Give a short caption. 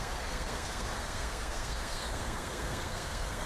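Shallow river running over stones, a steady even rushing.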